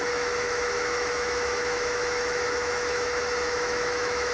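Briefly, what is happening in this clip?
Red Fantom canister vacuum cleaner running steadily: a constant rush of air with a steady motor whine.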